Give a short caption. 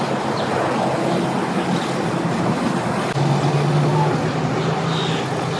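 A vehicle engine running steadily under a general outdoor noise.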